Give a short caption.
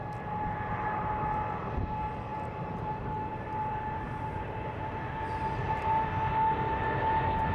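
Boeing 777-200's General Electric jet engines at full takeoff thrust.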